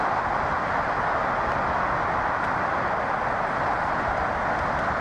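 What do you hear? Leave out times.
Steady noise of traffic on a snow-covered interstate.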